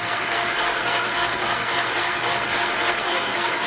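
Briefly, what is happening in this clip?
Metal lathe turning a square-sectioned metal part held between centers, the cutting tool taking an interrupted cut.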